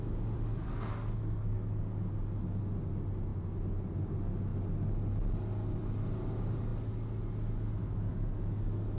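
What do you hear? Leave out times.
Car driving, heard from inside the cabin: a steady low drone of engine and road noise, with a few brief faint clicks scattered through.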